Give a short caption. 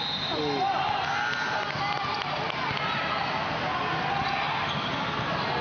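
Gymnasium game sounds: many overlapping voices of players and spectators chattering, with a basketball bouncing on the hardwood court.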